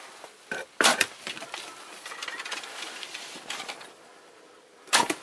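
Close rustling and sharp cracking clicks from movement inside a hunting ground blind. Two loud cracks stand out, one about half a second in and one near the end.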